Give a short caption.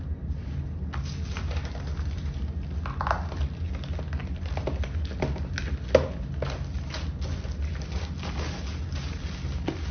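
Vinyl record packaging being handled: the paper inner sleeve and card photo insert rustle, slide and crinkle in irregular bursts, with a few sharp taps and clicks, over a steady low hum.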